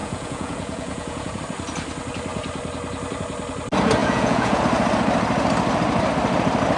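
Small engine of a motorized rail skate running steadily as the trolley rolls along the rails, getting suddenly louder about three and a half seconds in.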